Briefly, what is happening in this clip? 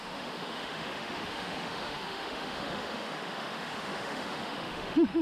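Small surf waves washing up and back over a sandy beach in a steady hiss.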